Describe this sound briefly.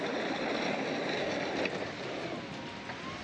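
Wind rushing over the microphone, swelling in two stronger gusts.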